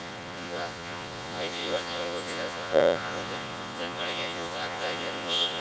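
Steady street traffic noise, with faint voices talking in short stretches in the background.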